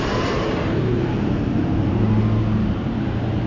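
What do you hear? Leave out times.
Diesel truck driving on the road: steady engine and road noise.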